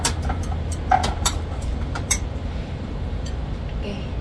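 A metal spoon clinking against ceramic dishes: a handful of sharp taps in the first two and a half seconds, then a few fainter ones.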